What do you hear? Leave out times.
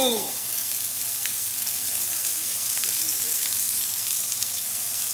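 Filet mignon steaks searing in hot oil in a cast-iron skillet.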